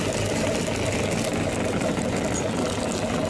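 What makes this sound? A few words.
meat grinder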